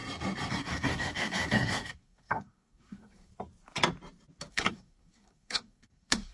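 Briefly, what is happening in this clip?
Doors and latches of an old cast iron stove being worked by hand: a run of metal clicks and clanks.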